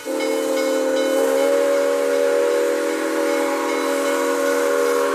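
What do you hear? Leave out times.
New York Central six-chime steam whistle on Western Maryland 1309 blowing about four long blasts, a chord of several steady notes, with short breaks between them. Steam hiss runs underneath.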